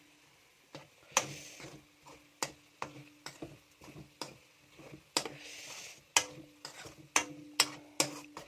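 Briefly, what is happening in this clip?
A metal spoon stirring and scraping spiced pork and chicken around a wok.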